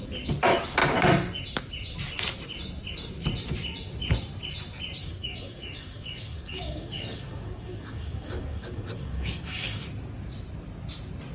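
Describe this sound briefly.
Angle grinder cutting through an old steel chain sprocket.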